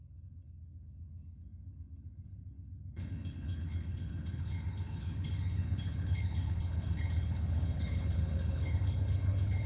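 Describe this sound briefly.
Amtrak Texas Eagle's Superliner bilevel passenger cars rolling past a level crossing.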